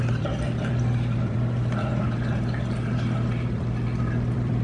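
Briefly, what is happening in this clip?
Whirlpool dishwasher running a wash cycle: a steady low hum from its pump with water swishing and spraying inside.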